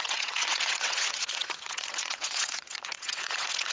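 A clear plastic zip-top bag and the plastic wrappers of the food bars inside it crinkling and crackling as hands rummage through it, with a few sharper crackles among the steady crinkling.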